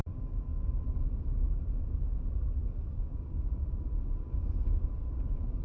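Steady low rumble of a car driving on a wet road, as heard by a dashboard camera inside the cabin, with a faint steady high tone. It cuts in abruptly just after the start.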